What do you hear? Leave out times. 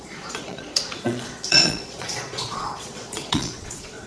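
Metal spoon and fork clinking and scraping against a bowl while noodles are mixed, in a handful of separate, irregular knocks.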